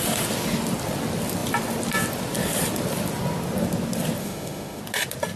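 Knife and wooden utensil cutting cooked meat in a stainless steel bowl: soft scraping with scattered sharp clicks of the blade on the metal, a quick cluster of clicks about five seconds in, then fading out.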